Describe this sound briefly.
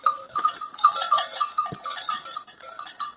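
Animal calls.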